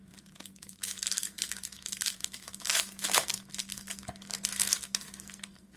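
Foil wrapper of a Bowman Chrome trading-card pack crinkling and rustling in a run of short bursts as the pack is torn open and the cards are slid out.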